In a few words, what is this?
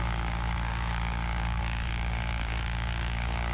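aircraft engine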